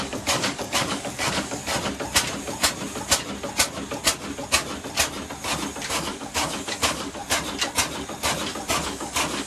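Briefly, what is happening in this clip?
Old stationary black oil diesel engine running.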